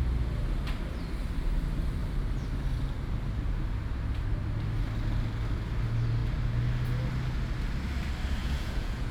in the Park
Please turn up the volume a little. Binaural recordings, Sony PCM D100+ Soundman OKM II
1 August 2015, 17:21